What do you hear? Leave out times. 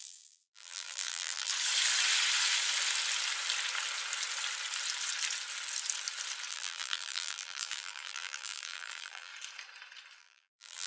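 Battered bitter gourd strips deep-frying in hot oil in a wok: a steady sizzling hiss.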